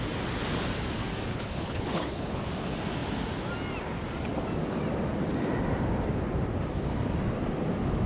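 Surf washing in over the shallows, a steady rush of breaking foam that swells a little louder partway through, with wind buffeting the microphone.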